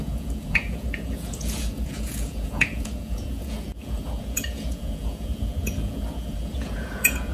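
Table knife cutting down through a stack of syrup-soaked pancakes, with soft squishing and scattered light clicks of the cutlery against the ceramic plate.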